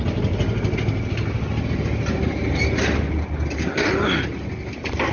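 Massey Ferguson 241 DI tractor's three-cylinder diesel engine idling steadily, with a few short clatters about two and a half and three and a half seconds in.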